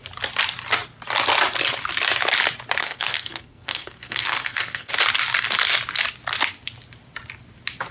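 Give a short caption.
A plastic M&M's candy bag crinkling on and off in several spells, with short quiet gaps between them.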